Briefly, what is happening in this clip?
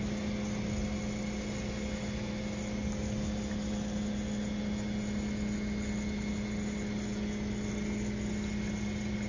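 Small-scale ore-processing plant running steadily: hammer mill, conveyor belt and shaker table together make a continuous mechanical hum.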